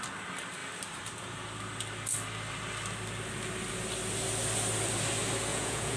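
Low, steady engine hum of a motor vehicle that swells in loudness from about one and a half seconds in. A single sharp snip about two seconds in as a plastic bag is cut open with scissors.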